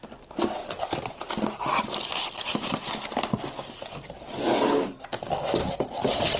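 Cardboard shipping box being unpacked by hand: flaps and packing paper rustling and crinkling, with irregular knocks of the boxes being handled, starting about half a second in.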